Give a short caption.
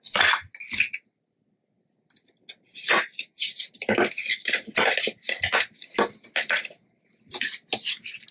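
Paper and cardstock being handled: patterned paper mats rustling and sliding in irregular bursts.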